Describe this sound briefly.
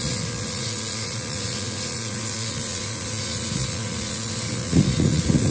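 Air spray gun hissing steadily as it sprays a first coat of sanding sealer, over a steady low hum from the air compressor.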